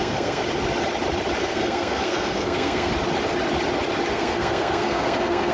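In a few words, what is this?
train horn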